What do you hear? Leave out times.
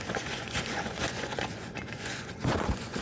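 Paper towel rustling and crinkling as it is handled and rubbed over a spoon.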